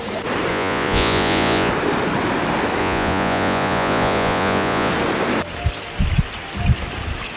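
Stream water rushing and splashing over rocks in a steady, even rush. A little before six seconds it drops suddenly to a quieter trickle with a few low bumps.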